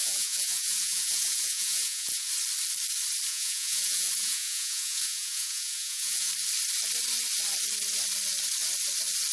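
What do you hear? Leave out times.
Chicken thigh pieces frying in hot oil in a nonstick pan.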